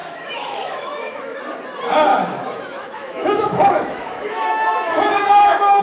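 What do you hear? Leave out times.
A ring announcer's voice through the hall's PA system, echoing, with crowd chatter underneath.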